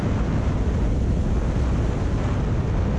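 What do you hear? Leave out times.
Wind rushing over an action-camera microphone on a moving motorcycle, with engine and road noise underneath.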